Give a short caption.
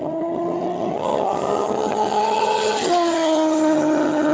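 1000cc sport motorcycle engine at full throttle on a high-speed wheelie run on ice, its note climbing steadily as it approaches.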